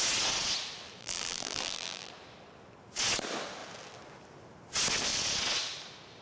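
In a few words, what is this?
fireworks cake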